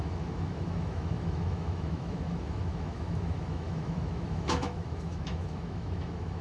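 Payne gas furnace running: a steady rush of air with a low hum. About four and a half seconds in there is a sharp click, followed by a fainter one.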